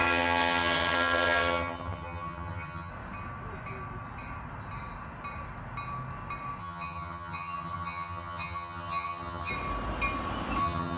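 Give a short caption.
Coaster commuter train sounding its horn in the long-long-short-long grade-crossing pattern.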